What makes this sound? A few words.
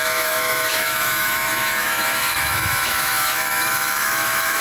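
hair clippers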